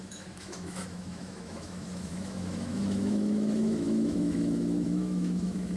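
Two-stroke engine of a Newest 258 chainsaw running steadily, growing louder about three seconds in and then easing off a little.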